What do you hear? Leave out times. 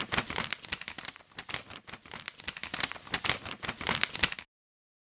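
A sheet of paper crinkling and rustling as a folded letter is opened and handled.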